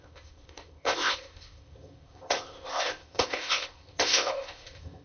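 Large metal spoon scraping and clattering across a metal sheet pan as roasted potato chunks are tossed in vinegar, in five or six short scrapes.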